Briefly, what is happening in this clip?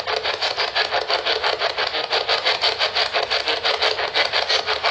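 PSB-11 spirit box sweeping through radio stations.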